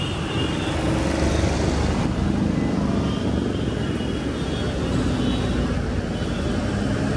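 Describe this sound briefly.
Busy city street traffic: a steady din of car, taxi and motorbike engines and tyres, with short horn toots sounding several times.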